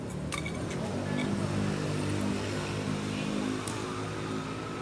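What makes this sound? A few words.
vehicle engine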